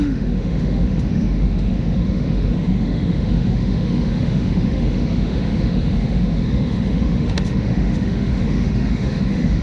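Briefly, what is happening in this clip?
Steady cabin noise of a passenger aircraft in flight: a constant low rumble of engines and rushing air, with a faint steady hum on top.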